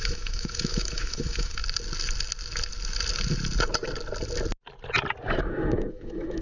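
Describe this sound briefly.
Underwater rumble and gurgle of water moving against a camera as a spearfisher swims over a reef.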